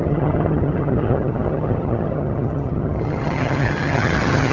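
Military helicopter in flight: steady rotor chop and engine noise, with more hiss coming in about two and a half seconds in.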